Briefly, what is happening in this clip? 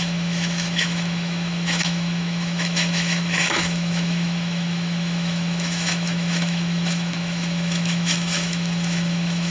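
Kitten biting and tearing at a cardboard box and a frayed rope: a handful of scattered crunching snaps.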